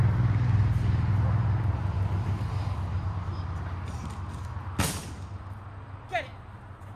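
A motor vehicle's engine, starting abruptly loud and fading away slowly over several seconds, with a single sharp knock about four and a half seconds in.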